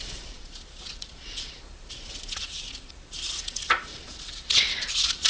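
Tarot cards being shuffled and dealt onto a table: faint scattered rustles and soft clicks of the cards, a little louder near the end.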